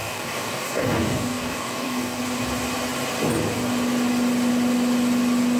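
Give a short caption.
Plastic injection moulding machine running.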